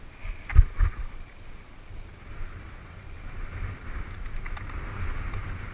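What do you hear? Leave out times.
Mountain bike riding down a dirt singletrack, heard from a rider-worn camera: wind buffeting the microphone and tyres rolling over dirt.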